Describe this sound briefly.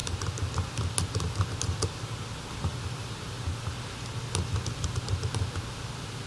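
Computer keyboard typing.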